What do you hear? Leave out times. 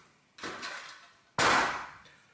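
Metal drill-bit case handled and set down on a wooden workbench.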